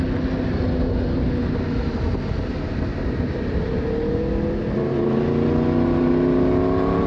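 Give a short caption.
Yamaha MT-10's crossplane inline-four engine heard from the rider's seat, its note falling away.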